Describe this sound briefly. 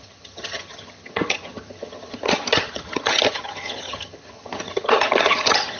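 Plastic shrink-wrap and foil card-pack wrappers crinkling and tearing as boxes of trading cards are opened by hand, in irregular bursts with short pauses, and a few light taps.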